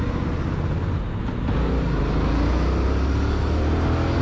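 Yamaha MT naked motorcycle's engine running while riding in traffic, its pitch climbing gradually from about two seconds in as the bike picks up speed.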